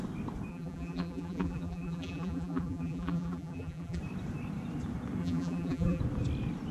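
Wind rumbling on the microphone, with short repeated bird chirps and scattered faint clicks, and one louder knock about five and a half seconds in.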